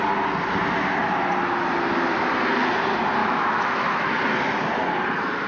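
Road traffic driving past on a bridge: a steady, continuous rush of tyre and engine noise with no break.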